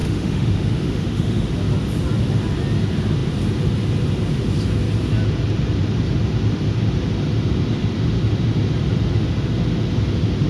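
Steady cabin noise of a jet airliner in flight: its turbofan engines and the air rushing past the fuselage, heard from inside the cabin as an even, deep rumble.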